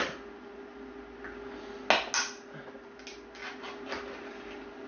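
Ring-pull tuna can being opened by hand: a sharp click as the tab breaks the seal, then louder snaps about two seconds in and a few smaller clicks as the metal lid is peeled back.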